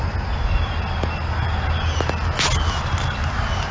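A steady low hum with a faint haze over it, broken by a few faint clicks around the middle.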